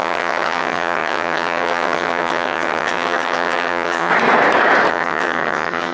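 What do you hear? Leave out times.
Audience applauding.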